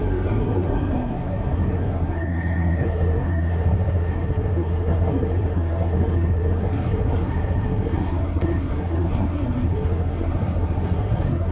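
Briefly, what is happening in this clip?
KiHa 110 diesel railcar's engine working hard as it climbs the steep grade toward Kuzakai Pass.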